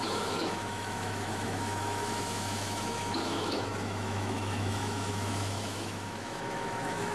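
Automatic vertical form-fill-seal salt packing machine with volumetric cup filler running: a steady low hum and a faint steady whine under a continuous hiss.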